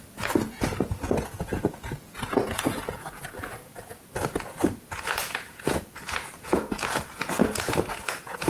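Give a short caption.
Fingers scratching and rubbing the green felt lining of a wooden chess box and touching the wooden chess pieces in their slots. It makes a run of irregular soft scratches and light clicks, picked up close to the microphone.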